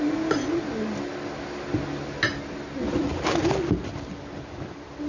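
Eating utensils clicking against dishes at a meal: three sharp clicks, the last two loudest. Under them a low, wavering hum-like voice comes and goes, strongest between about two and a half and three and a half seconds in.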